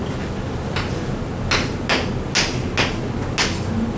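Chalk clicking against a chalkboard as short strokes are written, about six sharp clicks at uneven intervals starting about a second in.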